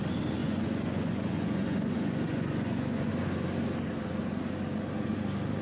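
Steady low rumble with a faint hum, even and unchanging throughout.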